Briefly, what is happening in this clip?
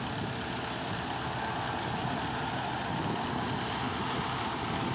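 Tractor-driven crop thresher running steadily under load as vines are fed into it: the tractor's diesel engine hum blended with the whir and rush of the threshing drum and blower.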